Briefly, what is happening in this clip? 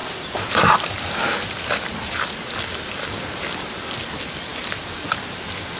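A wooden spoon stirring a meat-and-fat filling in a wooden bowl: soft scrapes and clicks.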